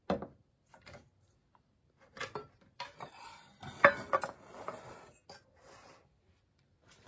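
Metal mess-kit bowl and pot being moved and set down on a wooden table. There is a sharp knock about a third of a second in, then clinks and scraping of metal, with the loudest ringing clink about four seconds in.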